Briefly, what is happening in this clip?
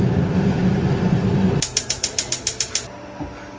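Pan cooking on a gas range: a steady low rumble with the scrape and clicks of a metal spatula on the pan.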